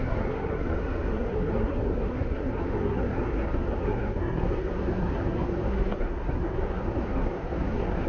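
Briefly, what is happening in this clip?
TVS XL100 moped's single-cylinder engine running steadily at highway cruising speed, about 60 km/h, mixed with wind noise rushing over the microphone.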